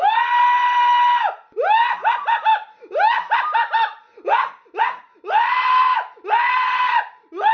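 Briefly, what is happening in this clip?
A high-pitched, put-on laugh for puppet Yoda. It starts as quick choppy cackles.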